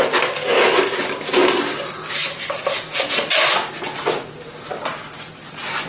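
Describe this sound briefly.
Hand plane's cast iron sole rubbed back and forth on 400-grit silicon carbide wet-and-dry sandpaper glued to glass and lubricated with WD-40, in repeated scraping strokes: lapping the sole flat.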